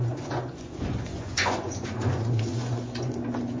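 Two Fisher & Paykel Smartdrive direct-drive washing machine motors spinning together, wired in parallel so that one drives the other as a three-phase generator and they run in sync: a steady low hum. A brief sharp noise comes about one and a half seconds in.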